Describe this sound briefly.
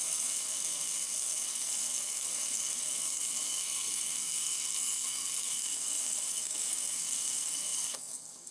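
Water spraying onto a metal propane gas grill and splashing off it, a loud steady hiss.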